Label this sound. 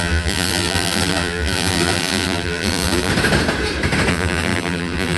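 freight train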